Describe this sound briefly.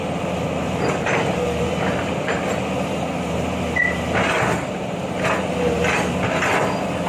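Long-arm excavator digging soil.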